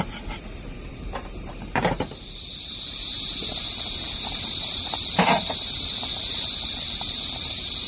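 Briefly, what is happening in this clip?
Insects chirring in a steady high-pitched drone.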